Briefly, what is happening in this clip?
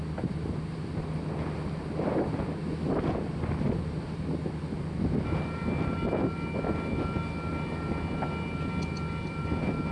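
Approaching Union Pacific intermodal train's diesel locomotives, still out of sight: a steady low drone under gusts of wind on the microphone.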